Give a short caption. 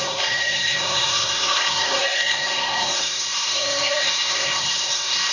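Steam locomotive Leviathan No. 63, a 4-4-0.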